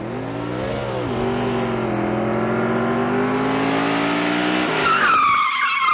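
A car engine revving up, its pitch climbing, then tyres screeching for about a second near the end.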